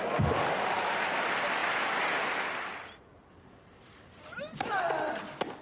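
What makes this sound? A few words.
tennis rally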